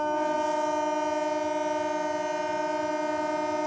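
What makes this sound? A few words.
train horn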